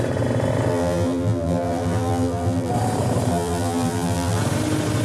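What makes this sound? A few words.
motorcycle engine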